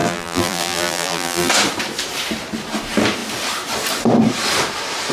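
A large cardboard box packed with styrofoam being turned over and handled on a countertop: cardboard scraping and rustling in short strokes, with a sharp knock about four seconds in.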